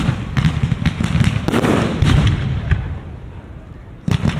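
Fireworks display: a rapid volley of bangs and crackles from shells going off, thinning out a little past halfway, then a sudden loud new volley near the end.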